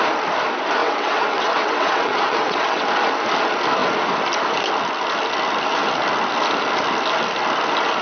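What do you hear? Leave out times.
Steady rush of highway traffic and road noise heard from a road bike riding along a busy highway.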